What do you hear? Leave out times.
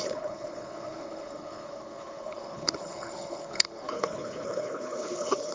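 Underwater sound of a scuba dive: gurgling bubbles from a diver's regulator over a steady hum, with a few sharp clicks.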